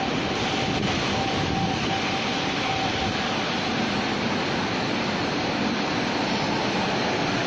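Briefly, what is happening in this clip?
São Paulo Metro K-fleet train passing close by.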